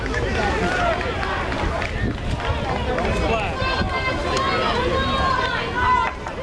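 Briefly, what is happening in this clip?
Sideline chatter: several voices talking and calling out at once.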